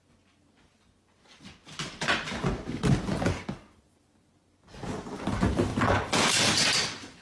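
Scuffling, rubbing and knocks from a golden retriever scrambling across a leather sofa, in two bursts: one about one and a half seconds in and a louder one about four and a half seconds in.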